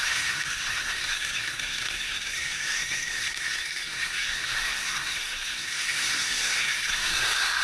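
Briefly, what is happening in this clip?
Skis running over packed snow.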